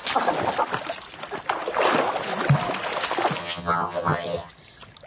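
Pool water splashing and churning as a child flips underwater in a small inflatable pool, her legs kicking up through the surface; the splashing dies down about four and a half seconds in.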